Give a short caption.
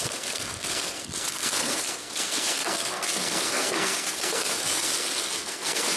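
Thin clear plastic bag crinkling and crackling in a continuous run of sharp rustles as it is torn open and pulled off a fabric backpack.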